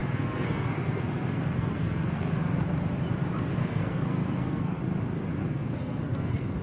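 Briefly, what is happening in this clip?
Street traffic: motorcycle and car engines running steadily close by, a continuous low hum.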